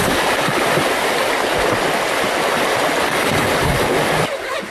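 Steady rushing of a stream, with a few brief rustles and knocks from the rooftop tent's fabric rain fly being pulled back. The rushing drops away near the end.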